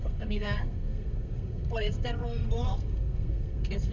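Steady low rumble of a car driving slowly on a rough street, heard from inside the cabin, with a person's voice speaking twice over it.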